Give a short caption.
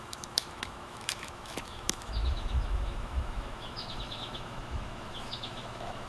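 Bark being pried off a large maple burl with a metal hand tool: irregular cracks and snaps as pieces of bark split and break away.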